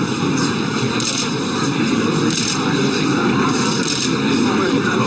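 Steady background murmur of voices and room noise at a press photo call, broken by several short bursts of rapid clicking typical of press camera shutters.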